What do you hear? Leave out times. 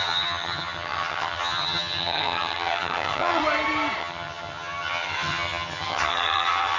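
A volleyball rally in a large gym: the ball is struck and bounces with sharp thuds among players' calls and spectators' shouting, which echo in the hall. A few short high-pitched squeaks or tones come through now and then.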